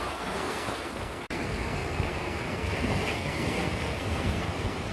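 Sea waves washing and breaking over rocks, a steady surf wash, with wind buffeting the microphone. The sound drops out for an instant about one and a half seconds in.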